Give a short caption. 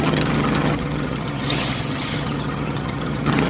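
Small engine sound for a miniature diesel-engine model belt-driving a toy juicer.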